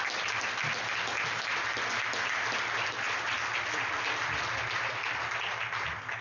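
Audience applauding, a dense patter of many hands clapping that thins and fades near the end.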